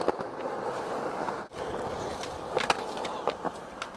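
Skateboard wheels rolling on rough concrete, a steady grinding noise that cuts out briefly just before two seconds in, with several sharp clacks of the board in the second half, the loudest about three seconds in. The rider loses control and the board clatters away from his feet.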